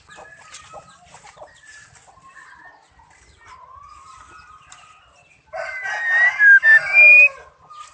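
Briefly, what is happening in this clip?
White-rumped shama calling, sold as a female's call.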